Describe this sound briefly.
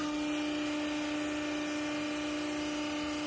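Clothes baler machine running with a steady motor hum and whine.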